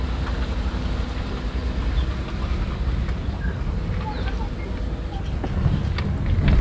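Car driving slowly, its engine and tyres making a steady low rumble, with a few short bird chirps in the middle.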